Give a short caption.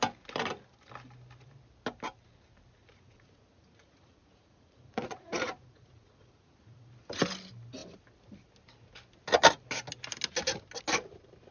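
Cornstarch chunks crunching and squeaking close to the microphone, in irregular bursts of crackling.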